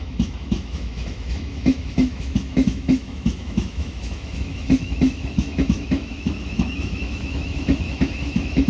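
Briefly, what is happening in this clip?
Thameslink electric multiple unit's wheels clattering over pointwork and rail joints in quick irregular clicks.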